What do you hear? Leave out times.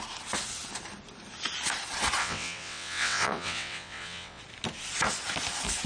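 Pages of a printed softcover sketchbook being turned by hand.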